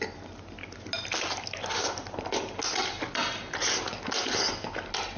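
Close-up eating sounds of a person sucking and chewing braised pig's trotter: wet smacks, sucking and slurping, with many sharp irregular clicks.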